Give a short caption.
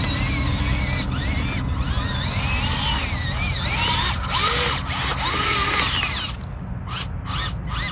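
Radio-controlled Caterpillar bulldozer's electric track motors and gearboxes whining as it pushes snow, the pitch rising and falling with the throttle.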